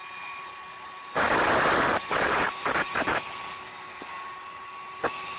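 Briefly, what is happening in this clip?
Router spindle of a homemade CNC machine running with a steady high whine while its bit makes a finishing pass through wood.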